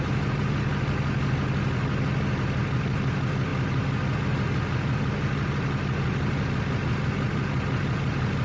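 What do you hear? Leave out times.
Pickup truck engine idling steadily, an even low hum with a fast, regular pulse.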